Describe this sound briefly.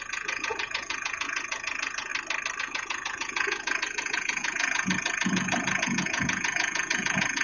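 Mazda Bongo diesel engine idling steadily with a fast, even rhythm, running while air is bled out of its injector lines after a cylinder-head rebuild.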